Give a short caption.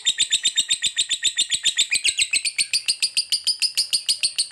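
Lovebird giving its long 'ngekek' chatter.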